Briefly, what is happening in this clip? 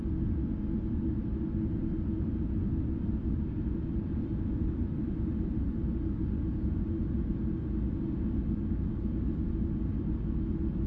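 Steady low rumble inside the passenger cabin of a Boeing 787-9 airliner taxiing after landing, with a constant hum over it.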